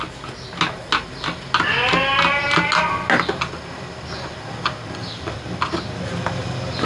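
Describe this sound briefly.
Sharp, irregular clicks and taps of a screwdriver and loosened screws against the plastic base of a Moulinex 123 mixer as its four motor-housing screws are taken out.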